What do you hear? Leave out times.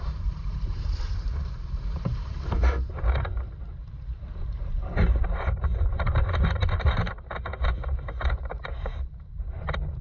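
Boat under way at trolling speed: a steady low engine rumble and water rushing along the hull, with wind buffeting the microphone.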